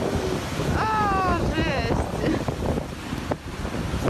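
Heavy surf breaking on rocks, with strong wind buffeting the microphone. A brief high call falls in pitch about a second in, and another shorter one follows.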